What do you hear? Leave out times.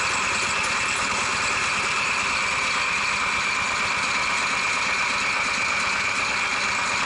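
Onan QG 4000 EVAP RV generator running loudly and steadily with a high whine.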